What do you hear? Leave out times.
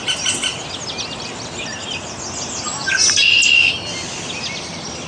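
Small birds chirping and trilling in a run of short high calls.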